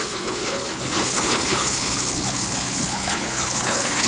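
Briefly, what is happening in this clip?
JCB tracked excavator's diesel engine running steadily while the machine works, with stones clattering and scraping in repeated spells as the bucket and tracks move over broken rock.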